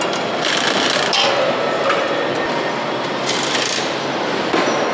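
Car assembly-line noise: a steady factory din with two short hisses, each about half a second long, and sharp clicks of hand tools, the loudest click about one and a half seconds in and another near the end.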